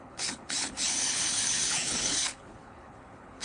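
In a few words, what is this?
cordless drill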